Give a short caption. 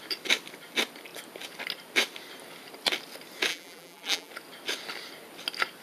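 Close-up chewing of a mouthful of jerk chicken salad with raw bell peppers and red onions.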